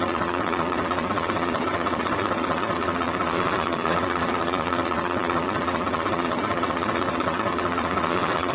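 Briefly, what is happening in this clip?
Tractor engine running.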